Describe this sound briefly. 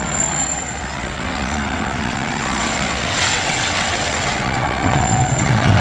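Heavy diesel machinery working coal: a wheel loader's engine runs steadily with a low hum.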